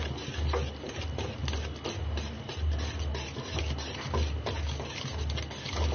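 A utensil stirring agar-agar and sugar into hot water in a stainless steel saucepan to dissolve them: steady, rhythmic swishing about twice a second, with light scrapes against the pan.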